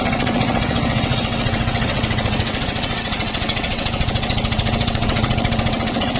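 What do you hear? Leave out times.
Vertical band saw ripping a log lengthwise: a steady machine hum under the continuous high rushing noise of the blade cutting wood.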